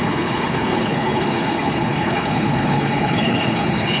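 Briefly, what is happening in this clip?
Commuter Line electric multiple-unit train running past with a steady rumble of wheels on rail.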